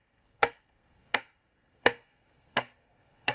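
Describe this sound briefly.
Mallet blows on the top of a metal fence post.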